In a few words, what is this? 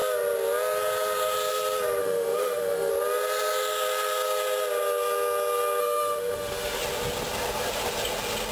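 steam whistle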